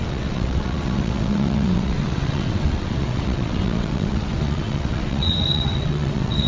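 Intercity coach's diesel engine idling with a steady low rumble, with two brief high squeaks near the end.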